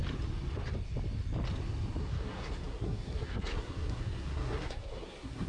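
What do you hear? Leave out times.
Mountain bike riding fast down a dirt trail, heard from a handlebar-mounted camera: a steady low rumble of wind and tyres, with irregular knocks and rattles as the bike goes over bumps.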